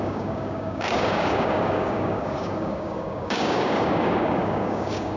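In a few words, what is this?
marching boots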